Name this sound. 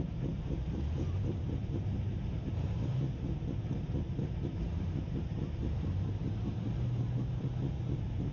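tractor engine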